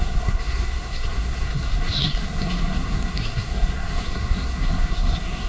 putscheid, town center, siesta silence
In the center of the town at siesta time. Passengers walking by on the footwalk - a distant dog barking, overall birds, a door - a car vanishing in the valley - a boy with a dog.
Putscheid, Ortszentrum, Mittagsruhe
Im Zentrum des Ortes zur Mittagszeit. Leute laufen auf einem Fußweg vorbei - in der Ferne bellt ein Hund, Vögel überall, eine Tür - ein Auto verschwindet im Tal - ein Junge mit einem Hund.
Putscheid, centre-ville, le silence à l’heure de la sieste
En centre-ville à l’heure de la sieste. Des piétons marchent sur le trottoir – un chien aboie dans le lointain, des oiseaux partout – une voiture qui part en direction de la vallée – un enfant avec un chien
Project - Klangraum Our - topographic field recordings, sound objects and social ambiences